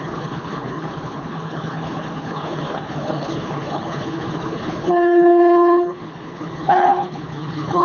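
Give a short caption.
Diesel shunting locomotive (WDS 6R) running steadily as it moves along the track.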